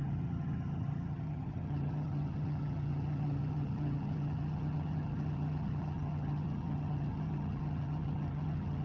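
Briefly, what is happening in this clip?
Triumph Tiger 900 Rally Pro's 888 cc three-cylinder engine through its stock exhaust, heard onboard at a steady cruise.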